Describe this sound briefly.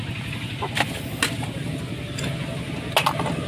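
A few sharp plastic clicks and knocks from a hard-plastic toy dump truck being handled.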